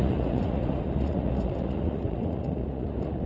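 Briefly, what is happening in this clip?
Wind rushing over the microphone of an action camera carried by a skier going downhill at speed, a loud, steady rumble.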